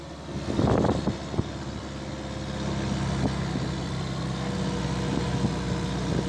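Electric tourist car driving up a hill road: a steady motor hum with a faint whine and road noise, with a short louder burst of noise about half a second in and a few small clicks.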